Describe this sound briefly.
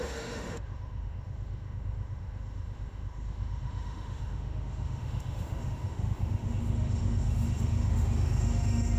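A train approaching along the track, its running noise rising steadily from faint to loud.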